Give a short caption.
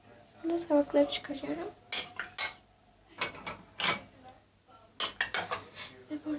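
China crockery clinking as it is handled: a porcelain saucer and other dishes knock together in a string of sharp clinks at irregular intervals.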